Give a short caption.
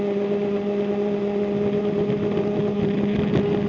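Brushless motor of a HobbyKing Small Bolt twin-hull RC boat running at speed on a 3S LiPo, heard close from a camera strapped on board: a steady motor whine over the rush of water and spray.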